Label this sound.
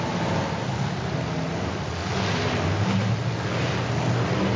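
car engine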